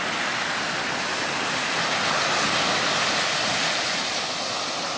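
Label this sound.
ocean waves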